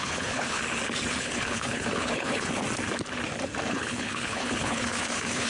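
Mountain bike descending a rocky trail at speed, heard from a GoPro on the rider: a steady rushing of wind and tyres over rock, broken by a few sharp knocks and rattles as the bike hits bumps.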